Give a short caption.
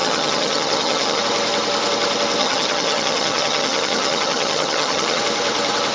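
Singer 221 Featherweight sewing machine running steadily as it stitches a seam, with a fast, even ticking from the needle mechanism.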